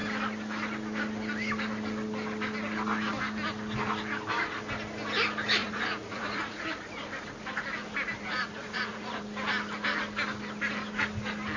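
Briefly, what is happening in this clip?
A large flock of domestic ducks quacking and chattering continuously, many birds calling over one another: a restless flock settling down after being frightened in the night by something going through the yard. A steady low hum runs underneath.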